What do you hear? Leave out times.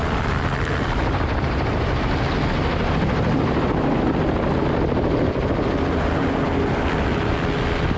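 A light helicopter running loud and steady in low flight, with wind rushing past the open door.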